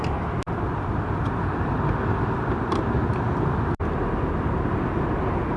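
Steady low outdoor background rumble with a few faint light clicks from a screwdriver tightening the wing screws of a plastic old-work electrical box in stucco. The sound drops out briefly twice.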